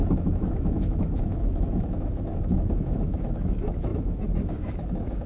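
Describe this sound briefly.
Car driving, heard from inside the cabin: steady engine and road rumble.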